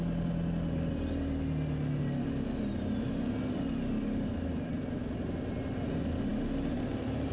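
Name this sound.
bus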